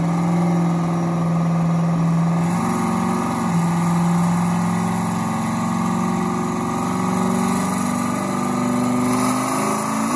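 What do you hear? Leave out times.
Fourth-generation Pontiac Firebird's V8 running on a chassis dyno. It is held at steady engine speeds that step up and down.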